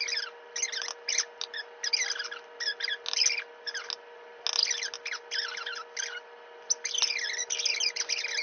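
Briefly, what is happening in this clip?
Hard-boiled eggs being peeled by hand over a plastic bowl: shells cracking and squeaking in short, irregular bursts, with a faint steady hum underneath.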